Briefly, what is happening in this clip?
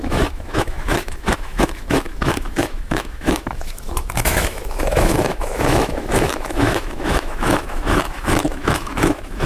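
Close-up crunching and crackling of a frosty compressed ice block being bitten and chewed, a dense run of rapid crisp crunches that goes on without a break.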